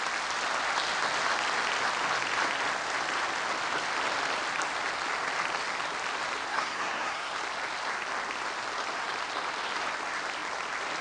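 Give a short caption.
Audience applauding.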